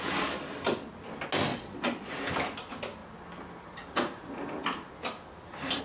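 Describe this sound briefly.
Sharp clicks and knocks of an LCD panel's sheet-metal frame being gripped, turned and shifted on a wooden workbench, with short scrapes between them.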